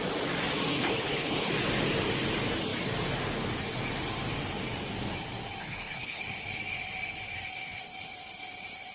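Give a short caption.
Passenger coaches hauled by an EP07 electric locomotive running past along the platform, with a steady rumble and clatter of wheels on the rails.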